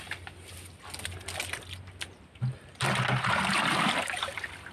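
A plastic bucket scooping through shallow muddy water, bailing out a dammed-off stretch of stream. Faint small splashes and trickling come first, then a loud slosh about three seconds in that lasts about a second.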